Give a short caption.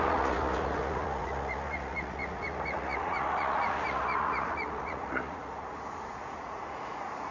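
Road traffic passing over a bridge: three vehicles go by in turn, each swelling up and fading away.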